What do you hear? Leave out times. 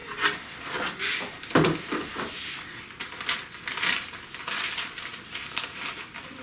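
Unboxing handling noise: plastic packaging rustling and crinkling against a cardboard box.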